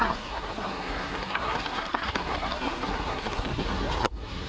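Wind buffeting a helmet-mounted action camera's microphone while a mountain bike rolls fast down a dirt and rock trail, with tyres crunching and the bike rattling in an unbroken loud rush. There is a brief break a little past four seconds.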